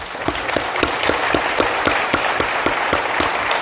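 Audience applause, with one clapper close to the microphone standing out in an even beat of about four claps a second.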